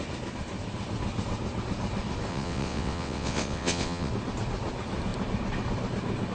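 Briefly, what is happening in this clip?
A long passenger train running, heard from an open coach door: a steady rumble of wheels on the track with rail clatter.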